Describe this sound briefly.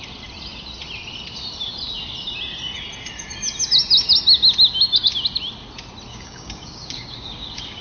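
Songbirds chirping over a faint steady hiss.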